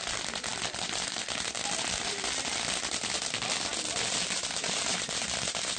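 Several ground fountain fireworks burning at once: a steady, dense hiss of spraying sparks, studded with fast, irregular crackling pops, and no big bangs.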